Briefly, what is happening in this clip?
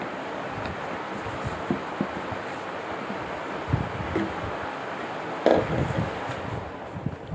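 Thick liquid shower-gel mixture being stirred in a large bowl with a wooden stick: a steady wet swishing and sloshing with small irregular clicks.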